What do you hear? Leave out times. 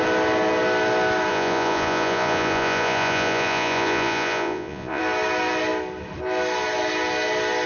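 Diesel freight locomotives rumbling past.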